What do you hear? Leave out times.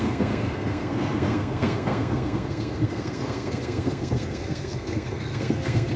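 Passenger train running along the track, heard from inside the coach at an open barred window.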